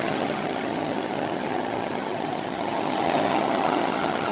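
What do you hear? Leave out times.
Rough surf breaking on a sandy beach and washing up the shore: a continuous rushing wash that swells each time a bigger wave breaks.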